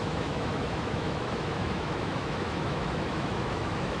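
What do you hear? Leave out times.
Small waterfall cascading over boulders into a river, a steady rush of falling and churning water.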